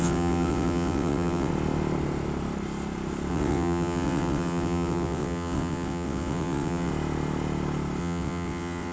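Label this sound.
ATV engine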